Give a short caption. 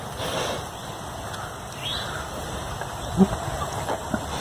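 A sow and her piglets snuffling and rooting in the dirt around a trough: faint, scattered sounds with a few short clicks.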